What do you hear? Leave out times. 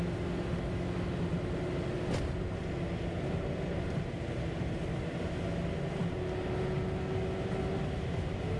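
Steady road and engine noise of a car cruising on a highway, heard from inside the cabin, with a faint wavering hum over the rumble.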